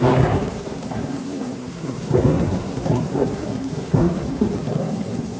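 Heavy rain pouring down with thunder rumbling, swelling in several loud surges.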